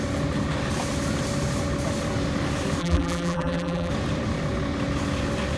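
Heavy diesel truck engine running steadily, with a constant hum held at one pitch.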